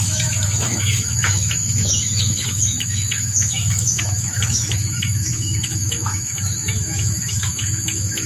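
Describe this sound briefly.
Cats lapping water from a plastic bowl: quick, soft, rapidly repeated laps. Behind them is a steady high-pitched insect drone, crickets or similar, and a low hum.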